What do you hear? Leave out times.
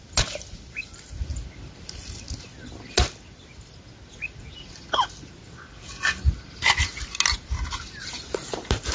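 A wooden block striking a piece of brick in grass.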